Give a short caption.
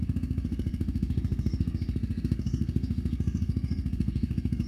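Yamaha XT660Z's single-cylinder four-stroke engine running at a steady speed through a Dominator aftermarket exhaust with no dB killer fitted: a loud, even, low pulsing exhaust note that holds without revving.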